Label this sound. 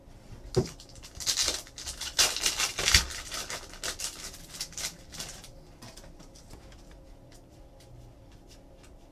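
card pack wrapper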